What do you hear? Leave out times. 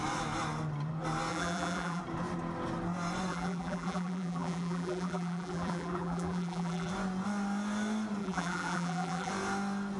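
Renault rally car's engine heard from inside the cabin, running hard at high revs through a stage, its pitch rising and dropping with throttle and gear changes, over road and tyre noise.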